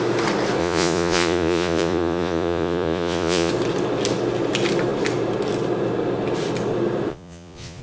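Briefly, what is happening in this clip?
An oven door shuts with a single sharp knock.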